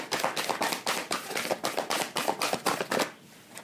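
A deck of oracle cards being shuffled by hand: a rapid, irregular run of soft card slaps and flicks that stops about three seconds in.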